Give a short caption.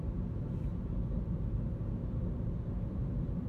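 Steady low rumble of a moving car heard from inside its cabin: engine and road noise while driving in traffic.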